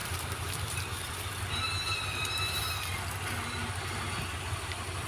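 Steady low machinery rumble, like a large engine running, with a thin high squeal that starts about one and a half seconds in and lasts over a second.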